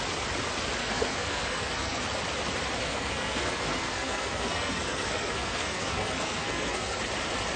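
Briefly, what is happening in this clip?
Small rocky stream running over stones: a steady rush of water that grows slowly louder.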